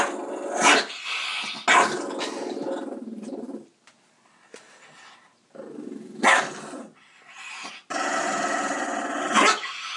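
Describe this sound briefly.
A dog guarding its food bowl, growling and breaking into sharp barks and snarls in repeated outbursts, with two short pauses: food aggression at someone trying to take his food.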